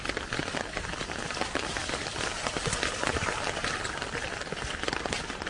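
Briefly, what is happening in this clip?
Rain pattering steadily on an umbrella overhead, a dense, even patter of many small drop ticks.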